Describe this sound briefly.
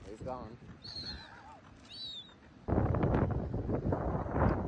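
Silver gulls calling: several short, harsh squawks that fall in pitch.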